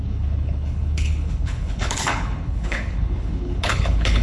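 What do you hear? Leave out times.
A few scattered clicks and clinks of hand tools on metal, over a low steady hum.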